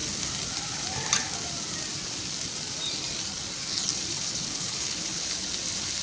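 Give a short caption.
Chopped onion, capsicum, cabbage and tomato frying in oil in a nonstick pan, a faint steady sizzle. A few light clicks of a spatula stirring the vegetables come through it.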